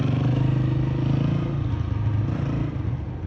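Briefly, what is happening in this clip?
Small motorcycle engine running at low speed.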